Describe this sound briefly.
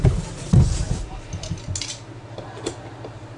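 A hard plastic Panini Flawless card briefcase being handled and opened.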